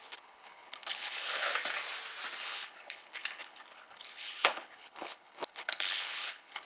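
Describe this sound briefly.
Red release liner being peeled off the double-sided adhesive tape on a plastic rocker panel cover: a rasping, tearing noise in several pulls.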